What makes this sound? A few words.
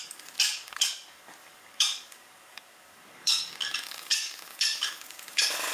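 parrot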